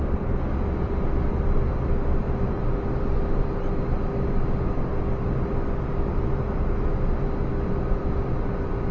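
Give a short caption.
Steady low rumble of distant traffic, with a faint steady hum running through it.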